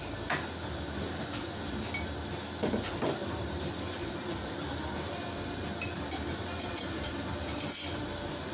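Scattered light metal clinks and knocks as a steel bearing and a square hollow steel tube are handled on a workbench, with two sharper knocks around three seconds in.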